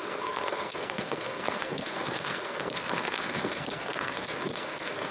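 Light metallic clicks and clinks of a wrench and socket working the connecting-rod cap bolts on a bare engine block, irregular and scattered, with one sharper click about a second in.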